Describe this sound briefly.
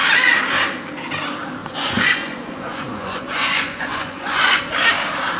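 A large mixed flock of macaws (scarlet, red-and-green and blue-and-yellow) calling, with harsh, overlapping squawks and screeches coming in irregular bursts. A steady, high-pitched insect drone runs underneath.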